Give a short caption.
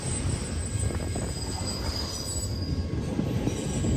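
Intermodal freight train cars rolling past: a continuous rumble of steel wheels on rail that grows steadily louder, with a few brief high wheel squeals.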